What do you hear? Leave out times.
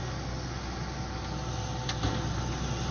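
Heavy diesel engine of an excavator running steadily while it loads a dump truck.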